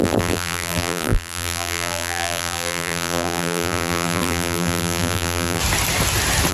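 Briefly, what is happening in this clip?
Steady rain falling on a paved road and roadside foliage, with a few sharp knocks.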